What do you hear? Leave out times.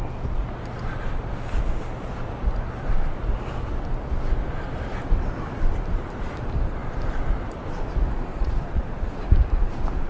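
Wind buffeting the camera microphone in uneven gusts over a low, steady rumble.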